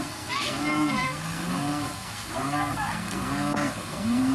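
Several farm animals calling over and over: short calls that rise and fall in pitch, overlapping at different pitches. A sharp knock sounds a little before the end.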